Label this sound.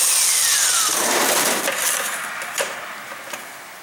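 jigsaw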